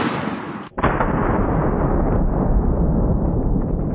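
A 10-gauge shotgun fires one shot of double-aught buckshot, the blast lasting about a second. It then cuts abruptly to a long, deeper rumble that carries on: the blast slowed down with slow-motion footage.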